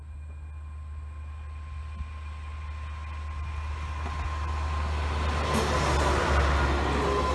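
VT2E two-car diesel railcar approaching and passing close by. Its engine and wheel-on-rail noise grow steadily louder and are loudest about five and a half seconds in as it goes past.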